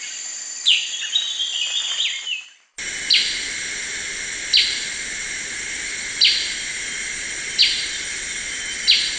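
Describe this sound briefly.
Black-headed bulbul calling, in three spliced recordings. First comes a quick run of chirping notes.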